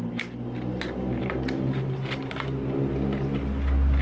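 A handful of sharp plastic clicks from a small utility knife cutting a strip from a PET water bottle, over a steady low hum that grows louder near the end.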